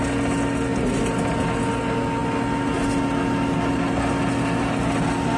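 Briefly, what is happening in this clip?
Cold milling machine running steadily while cutting the asphalt road surface: a constant diesel engine drone with a steady tone over the grinding noise of the milling drum.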